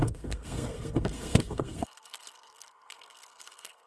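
Plastic rear side trim panel of an FD RX-7 interior being popped loose: scattered clicks, crackles and scrapes of trim and clips, much fainter after about two seconds.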